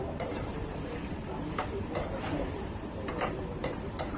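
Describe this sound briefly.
Sliced celery and dried scallops sizzling steadily in a hot wok while being stir-fried.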